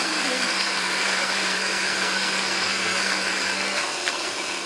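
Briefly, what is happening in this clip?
Countertop blender running steadily, crushing ice with vodka and drink mix into a slush.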